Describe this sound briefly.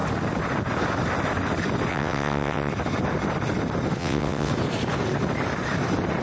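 Steady wind rush buffeting the microphone of a riding motorcycle, with the engine's even drone underneath.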